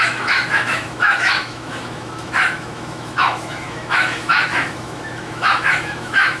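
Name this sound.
puppy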